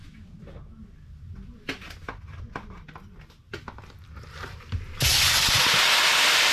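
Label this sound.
frying meat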